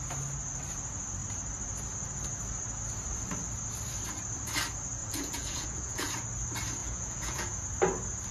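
A few light clicks and a knock as a plastic gas can is handled, over a steady high-pitched background whine.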